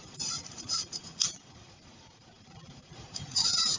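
A Jolt electric cattle prod, its trigger taped down so the current runs continuously, giving a faint, steady high-pitched buzzing hiss that starts about three and a half seconds in. Before it come a few light handling clicks and one sharp click.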